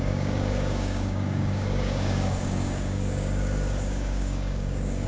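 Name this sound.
tractor engine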